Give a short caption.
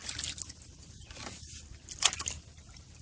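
Canoe paddle strokes in calm water.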